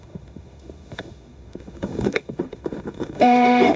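Small plastic knocks and scrapes of toy dolls being handled against a plastic cup and tray, getting busier about halfway through. Near the end, a short steady pitched tone lasting about half a second.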